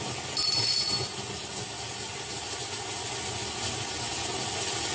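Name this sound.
hand bell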